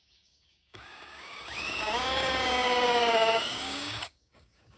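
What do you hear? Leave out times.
An 18-volt cordless drill-driver driving into wooden boards in several separate bursts, its motor whine rising in pitch as it speeds up.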